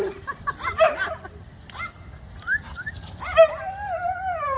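A dog whining and yipping: short yelps about a second in, then from about three and a half seconds a long wavering whine that slowly falls in pitch. It is the warbling, 'talking' kind of dog vocalising.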